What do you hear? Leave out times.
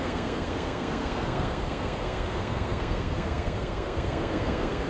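Surf breaking and washing over rocks along a rocky shoreline, a steady crashing wash, with wind buffeting the microphone.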